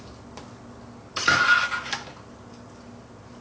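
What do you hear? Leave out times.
A metal spoon scraping and knocking against a stainless steel pot as ground raw meat is scooped out into plastic tubs.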